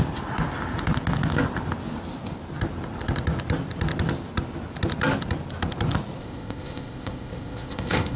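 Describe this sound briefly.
Stylus tapping and scraping on a tablet's glass screen as an equation is handwritten: light, irregular clicks in three loose bursts with short gaps between.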